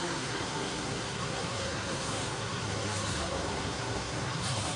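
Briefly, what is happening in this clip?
Jet airliner engines running.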